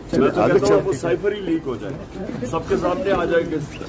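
Men's voices talking over one another in a close crowd, with no single clear speaker.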